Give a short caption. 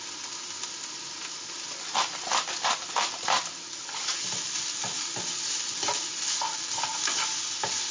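Julienned carrots sizzling as they stir-fry in sesame oil in a frying pan, starting with a loud hit as they go into the hot oil.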